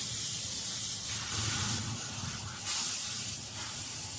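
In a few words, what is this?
frying food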